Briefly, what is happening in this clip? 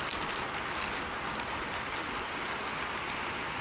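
Steady rain falling on a lake surface and the shore, with many small individual drop hits ticking through the even hiss of the rain.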